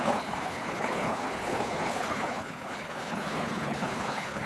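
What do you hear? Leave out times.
Horn and engine of a Tata Ace pickup converted into a rail inspection lori: the engine runs with a steady low hum.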